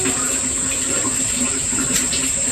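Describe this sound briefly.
Water running steadily, with a steady high-pitched insect drone behind it and a couple of faint clicks.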